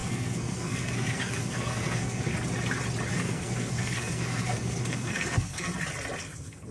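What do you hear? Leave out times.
Panasonic top-loading washing machine running: water pouring into the tub of clothes as it turns, over a steady low motor hum.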